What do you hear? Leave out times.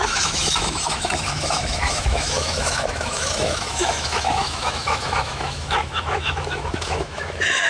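Dogue de Bordeaux dogs panting and snuffling as one mouths and chews a plastic toy remote-control car, with scattered small clicks and knocks throughout.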